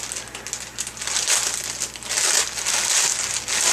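Clear plastic packaging bag crinkling as it is handled and pulled open by hand, in several bursts that get louder toward the end.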